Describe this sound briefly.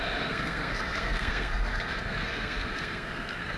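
Steady hiss of sliding and carving over packed snow on a ski run, with wind rumbling on the microphone.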